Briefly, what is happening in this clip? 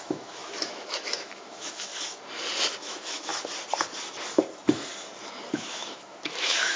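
Wooden rolling pin rolling out pizza dough on a floured wooden board: repeated soft rubbing strokes back and forth with a few light knocks.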